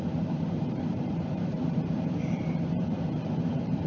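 Jet airliner cabin noise from a seat beside the wing engine in flight: a steady low rumble with a constant low hum.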